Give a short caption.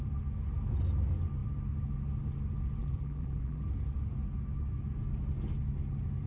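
Coach bus on the move: a steady low rumble of engine and road noise with a constant engine hum.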